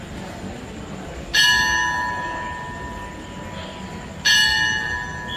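A metal bell struck twice, about three seconds apart, each strike ringing out and fading slowly. It is the station's departure bell, the signal that the standing train is about to leave.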